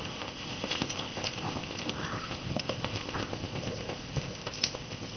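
Bread pakoras in gram-flour batter deep-frying in hot oil: a steady sizzle with scattered crackles and pops, a few louder pops near the end.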